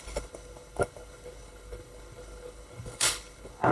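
A few faint clicks, then two sharp knocks about half a second apart near the end: a spice jar being set back down on the kitchen countertop.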